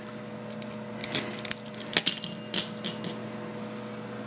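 Pizza cutter and crisp baked chip sheet being worked on a metal baking sheet: a run of light metallic clinks and crackles for about two seconds, then only a faint steady hum.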